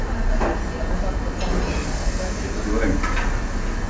Porto, Praça da Libertade, cafè